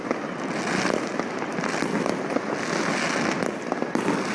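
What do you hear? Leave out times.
Fireworks and firecrackers going off all over a city in a dense, unbroken barrage of overlapping bangs and crackles, some close and sharp, many further off.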